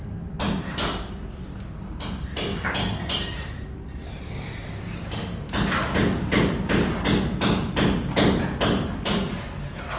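A hand tool striking concrete and masonry at the base of a wall. There are a few scattered sharp knocks, then near the middle a quick, even run of strikes, about three a second.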